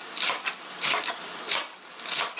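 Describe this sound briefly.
Kitchen knife slicing cabbage into thin shreds on a plastic cutting board.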